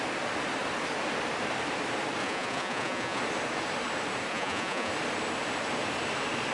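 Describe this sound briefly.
Loud, steady rushing hiss like static or a white-noise effect, with no beat or tune, from the dance performance's sound track.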